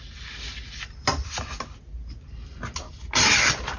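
Paper being handled over a cutting mat: light rustling, a small knock about a second in, then a loud half-second rip near the end as a printed paper piece is torn along a ruler.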